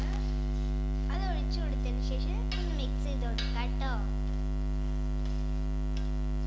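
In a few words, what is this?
mains hum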